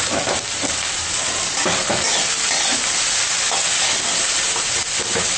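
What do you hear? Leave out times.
Chopped vegetables sizzling in hot oil in a metal kadai, with a steady hiss throughout. A metal spatula stirs and scrapes against the pan in short, irregular strokes.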